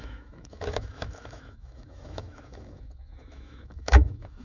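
Plastic headliner push-pin clips being pressed by thumb into the roof of a 1994–2001 Dodge Ram cab: a few light clicks and knocks, then one sharp, louder knock about three and a half seconds in as a clip is pushed home.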